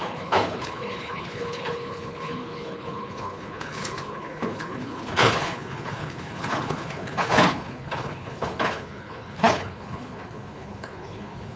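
Steel hand tool knocking and clinking against the bolts and engine case of a Bajaj Pulsar 150 while a long socket tool is fitted and turned on a case bolt: a handful of sharp metallic knocks a second or two apart.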